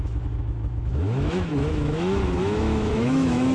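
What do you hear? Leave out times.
Arctic Cat M8000 snowmobile's 800 two-stroke engine.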